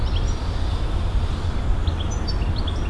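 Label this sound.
birds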